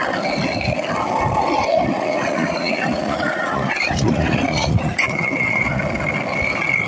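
Skateboard wheels rolling over pavement: a continuous rough rumble. A thin steady high tone joins about four and a half seconds in.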